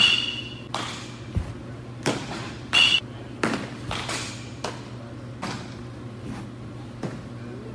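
Two ringing pings of a metal baseball bat hitting a ball, one near the start and one about three seconds later, among a string of duller thuds and smacks of baseballs into gloves and netting. Some voices can be heard faintly.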